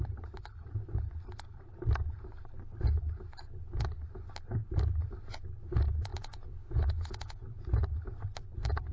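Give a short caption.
Single-blade paddle strokes driving a va'a (outrigger canoe).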